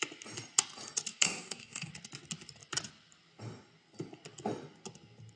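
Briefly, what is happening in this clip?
Typing on a computer keyboard: faint, irregular key clicks in uneven runs with short pauses between words.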